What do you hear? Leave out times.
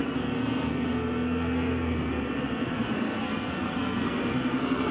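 Front-loading residential garbage truck at work. Repeated clanks and bangs from the cart-handling gear come first.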